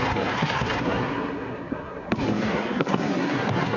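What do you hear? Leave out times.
Aerial firework shells bursting one after another in a dense, continuous barrage, with many bangs running into one another and only brief lulls.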